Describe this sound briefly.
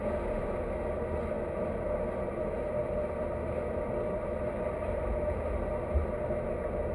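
Steady underwater hum and rush of a swimming pool, picked up by a submerged camera: a constant mechanical-sounding drone with a few held tones over a low rumble.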